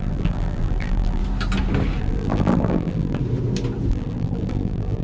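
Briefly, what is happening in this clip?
Steady low rumble of a moving passenger train heard from inside the carriage.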